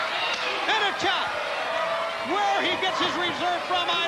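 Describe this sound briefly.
Live arena crowd yelling and cheering, many voices overlapping.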